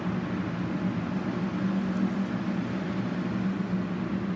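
Barn ventilation exhaust fans running: a steady low hum over an even rush of moving air.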